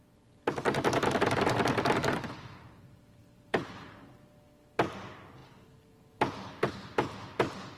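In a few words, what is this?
table knocking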